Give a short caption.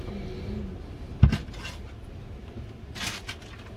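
Kitchen utensils and squid being handled at a stainless steel sink.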